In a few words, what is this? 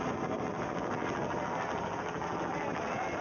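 boat engine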